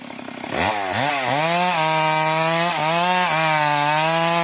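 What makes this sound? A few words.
chainsaw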